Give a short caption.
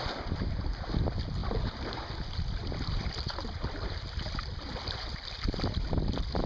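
Kayak paddle strokes splashing and dripping in slow river water, with wind buffeting the microphone as a low, uneven rumble throughout.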